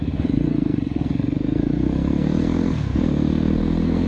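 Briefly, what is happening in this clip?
Enduro dirt bike engine running under way at a steady note as the bike rides along a wet trail.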